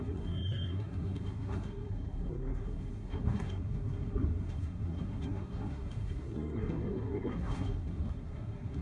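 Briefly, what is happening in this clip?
Baltimore Air-Electric PCC streetcar No. 7407 running along its track, heard from the operator's cab.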